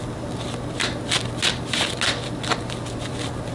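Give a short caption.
Tarot deck being shuffled hand to hand.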